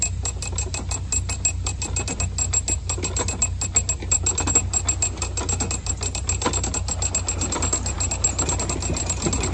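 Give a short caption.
Rapid, even clicking of a canal lock's paddle-gear ratchet as a windlass winds the paddle up, over a low rumble.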